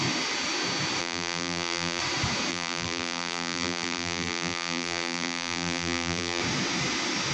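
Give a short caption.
Steady, even rushing background noise, like air-moving machinery running.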